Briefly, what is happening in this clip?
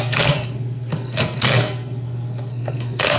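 Cordless drill-driver snugging the crankcase bolts lightly in about seven short bursts.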